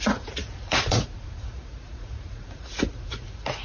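Tarot cards being handled: four short, faint card taps, two close together about a second in and one near the three-second mark, with near silence between.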